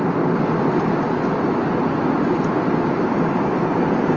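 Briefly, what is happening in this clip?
Airbus A320 cabin noise in cruise: the jet engines and the airflow over the fuselage make a steady, even rushing drone that holds the same level throughout, with a few faint ticks.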